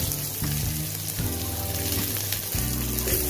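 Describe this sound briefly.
Chopped onions sizzling steadily in hot oil in a wok as they are sautéed and stirred.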